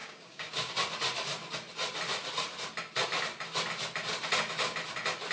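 Fresh ginger being grated on a metal box grater: quick, even rasping strokes, about four a second, starting about half a second in.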